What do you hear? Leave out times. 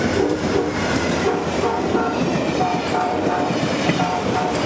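Amtrak P42DC diesel locomotive horn blowing the grade-crossing signal: long, long, short.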